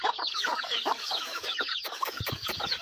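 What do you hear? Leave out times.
Chickens at feeding time: many chicks peeping in quick, high chirps over hens clucking, with scattered short clicks.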